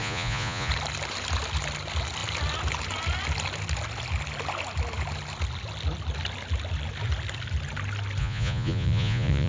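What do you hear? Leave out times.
A dense shoal of pond fish churning and splashing at the surface in a feeding frenzy: a continuous patter of many small splashes that eases off slowly.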